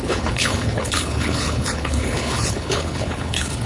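Close-miked eating of chow mein noodles: mouth and chewing sounds, with a few sharp clicks of a fork against the plate as the noodles are gathered, over a low steady hum.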